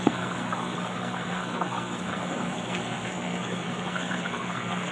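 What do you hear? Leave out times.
Aquarium filter running: a steady rush of moving water over a constant low hum.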